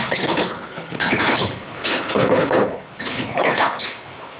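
Metal hand tools clicking and scraping as a wrench turns the bolts of a bearing puller clamped on a snowblower gearbox part, in four or five short bursts with pauses between.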